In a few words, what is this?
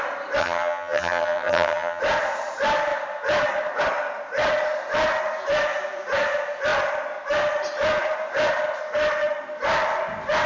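dog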